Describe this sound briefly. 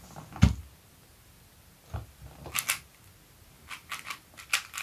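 Plastic 4x4 puzzle cube being turned by hand: its layers click and clack in short runs of quick moves with brief pauses between.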